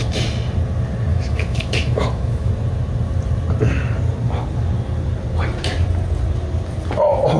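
Kittens playing on a hard floor: scattered short clicks, taps and scuffles from paws and bodies scrambling, over a steady low hum.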